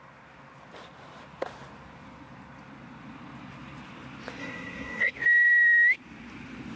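A short rising chirp, then one steady high whistle held for under a second near the end: a recall whistle calling the puppies in.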